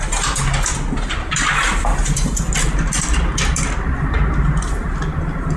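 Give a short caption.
Sheets of paper being handled and slid across the flat metal bed of a screen-printing press.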